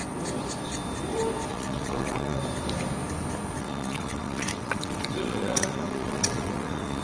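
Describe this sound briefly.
Light metallic clicks, taps and a few short scrapes from hand tools and small metal parts as the valve housing of a clutch booster is dismantled on a bench, over a steady background hum.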